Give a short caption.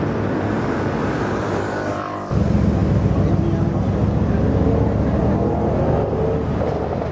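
Camouflage-wrapped Ferrari 458 Italia's V8 revving up through the gears as it accelerates away, its pitch climbing again and again. After a sudden cut, a tuned Audi RS6 C7's twin-turbo V8 with Milltek exhaust runs steadily.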